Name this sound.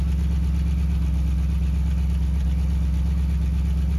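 car exhaust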